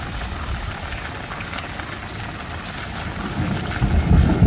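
Steady rain falling, with scattered drops ticking close by. A low rumble swells near the end.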